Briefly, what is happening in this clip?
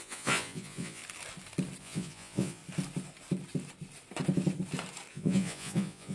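White woven plastic sack wrapping being cut and pulled open by hand: rapid scratchy rustling and tearing strokes with sharp crackles.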